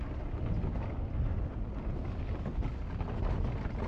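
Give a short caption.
Wind rumbling on a helmet or chest camera's microphone as a mountain bike rolls down a dirt trail.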